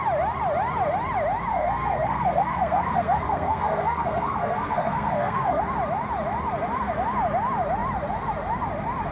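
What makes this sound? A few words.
siren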